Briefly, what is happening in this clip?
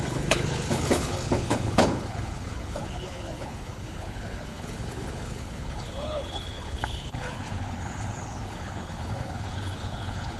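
Street ambience: a steady low rumble of traffic.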